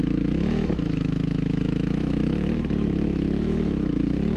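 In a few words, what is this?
dirt bike engine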